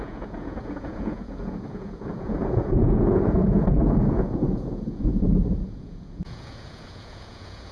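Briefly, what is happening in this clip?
Thunder rolling.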